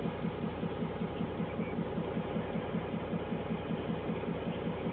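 Diesel engine of a Sri Lankan Railways Class S12 DMU power set idling, a steady low throb of about six beats a second.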